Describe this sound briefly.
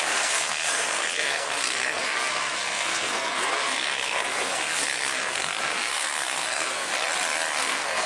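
Several motocross race bikes' engines running hard around the track, revving up and down in a dense, continuous buzz.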